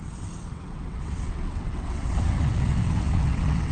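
Heavy road vehicle, a truck or bus, running close by on a city street. Its low engine rumble grows louder from about halfway through, over general traffic noise.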